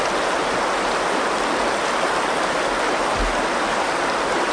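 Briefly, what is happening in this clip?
Shallow river water flowing over a rocky bed, a steady rushing and babbling.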